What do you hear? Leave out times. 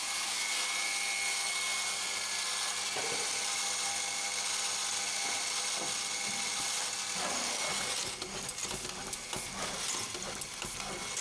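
OMAL L1 dowel inserting and drilling machine starting up suddenly and running with a steady motor whine.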